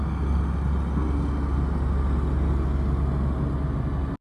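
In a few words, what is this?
road roller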